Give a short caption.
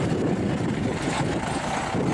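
Mercedes-Benz Unimog diesel engine running steadily at low revs as the truck crawls over rough ground.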